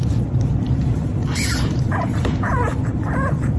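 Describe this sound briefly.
Three-week-old puppy whimpering.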